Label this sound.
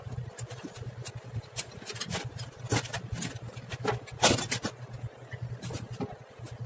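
metalwork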